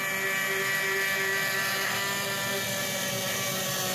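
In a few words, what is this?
oscillating tool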